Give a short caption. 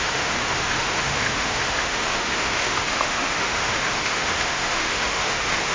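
Many water jets of a fountain splashing down into its pool.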